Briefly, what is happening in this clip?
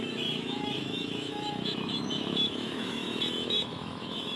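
A steady stream of motorcycles and cars passing close by in a long caravan, mostly small motorcycle engines running as they ride past.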